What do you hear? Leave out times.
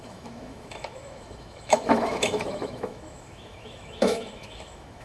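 Briggs & Stratton Classic push-mower engine being pull-started several times, the recoil starter rattling as it turns the engine over without catching. The engine pops as it is pulled, typical of the stuck intake valve the owner suspects.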